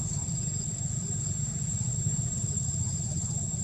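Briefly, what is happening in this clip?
Forest insects singing steadily: one continuous high-pitched tone with a rhythmic pulsing chirp beneath it, over a low steady rumble.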